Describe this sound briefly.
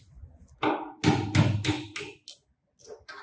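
Steel hammer knocking tight bolts up and out through a wooden sewing machine table top.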